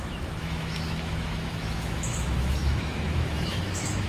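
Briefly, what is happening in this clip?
Outdoor ambience: a steady low rumble and hum.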